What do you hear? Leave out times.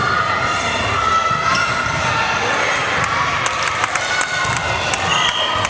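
Volleyball match play on a hardwood gym floor: the ball bouncing and being struck, sharp clicks and knocks throughout, with girls' voices calling out.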